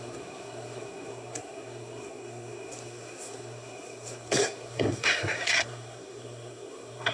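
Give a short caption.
Chopped garlic, onion, carrot and zucchini sizzling in oil as they are stir-fried in a small saucepan, with a utensil stirring and scraping.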